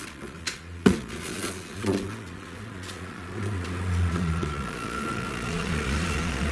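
Two sharp knocks about a second apart over a steady low hum, which grows louder about three and a half seconds in.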